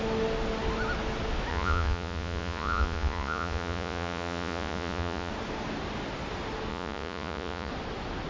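Whitewater rapids rushing over boulders in a mountain river: a steady, even rush of water.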